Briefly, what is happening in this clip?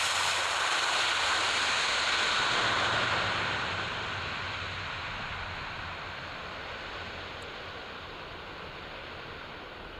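Bombardier Dash 8 Q400 twin-turboprop landing and rolling past along the runway.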